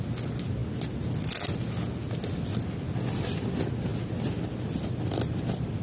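Fingers unfastening and pulling off a mini doll's small fabric dress: soft rustling and light clicks, with one short, louder rasp about one and a half seconds in.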